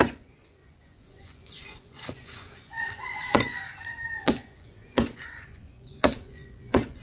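Heavy cleaver chopping through a large common carp on a wooden block: about six sharp, separate chops at irregular intervals. A rooster crows once in the background about three seconds in.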